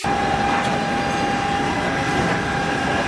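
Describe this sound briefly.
Engine-plant factory floor noise: a hiss of compressed air with scattered clinks of metal parts.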